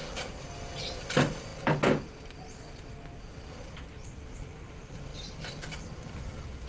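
Three sharp clicks or knocks in quick succession about one and a half seconds in, over faint low background noise with a few light ticks.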